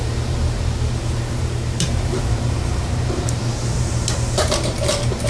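Industrial sewing machine with its motor humming steadily while fabric is fed under the presser foot, with a sharp click about one and a half seconds in and a quick run of clicks near the end.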